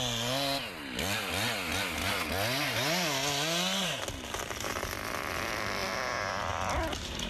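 Gas chainsaw cutting into a large tree trunk, its engine pitch rising and falling again and again as it works in the cut, then running on more steadily for the rest.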